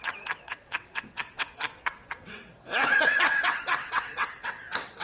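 A man laughing hysterically. Quick, even 'ha-ha-ha' bursts come about four a second, swell into a long, high-pitched peak about two and a half seconds in, then break back into shorter laughs.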